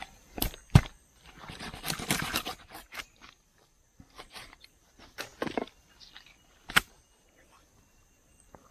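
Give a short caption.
Large kitchen knife cutting up a whole patin catfish on a wooden board: several sharp knocks as the blade chops through onto the board, with a stretch of scraping and sawing between them.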